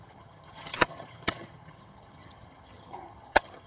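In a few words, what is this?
softball glove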